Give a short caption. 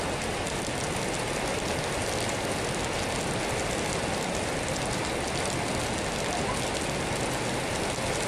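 Steady rain falling on a concrete yard and on broad plant leaves: a constant even hiss, flecked with the small ticks of single drops striking.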